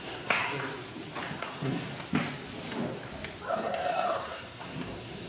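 Room sound in a pause between pieces: scattered light knocks and taps, and a brief faint voice about three seconds in.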